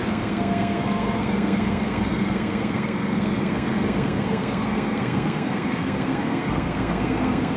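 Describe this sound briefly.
Rubber-tyred Bukit Panjang LRT people-mover train pulling into a station.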